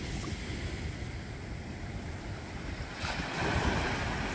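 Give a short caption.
Sea waves washing and splashing against a rock, swelling in several surges, with wind buffeting the microphone.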